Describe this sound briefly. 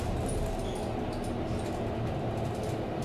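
Interior of a Scania K230UB double-decker bus heard from the upper deck: its nine-litre five-cylinder diesel and drivetrain running steadily under road rumble, with scattered rattles from the cabin.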